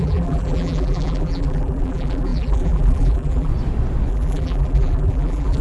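Low rumble of wind buffeting the microphone, with a few faint, brief high chirps scattered through.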